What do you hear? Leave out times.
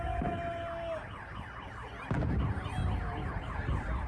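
Fireworks shells bursting overhead.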